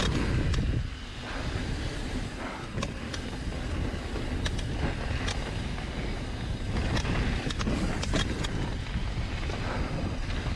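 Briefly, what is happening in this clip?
Wind rushing over the camera and knobby tyres rolling on a dirt trail as a Trek Session downhill mountain bike descends.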